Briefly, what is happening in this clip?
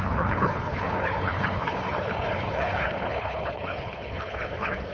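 A flock of white domestic ducks quacking in short, scattered calls as they scramble for food, over a steady low rumble.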